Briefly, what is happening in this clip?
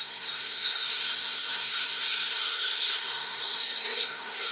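Table saw on a combination woodworking machine ripping a wooden board lengthwise: a steady whine from the spinning blade under the rasping hiss of the cut.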